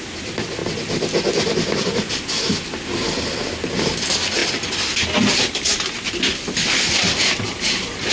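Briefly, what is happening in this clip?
Sheet of cardboard rubbing and scraping against a wooden frame while a pen scratches across it, marking it out, with scattered light knocks and clicks.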